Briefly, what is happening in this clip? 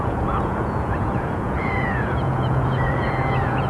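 Waterbirds calling.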